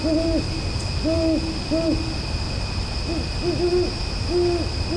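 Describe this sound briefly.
Burrowing owl hooting faintly.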